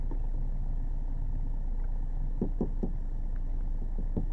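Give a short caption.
Scattered light taps and short knocks from someone moving about and handling things beside a parked car, over a steady low rumble.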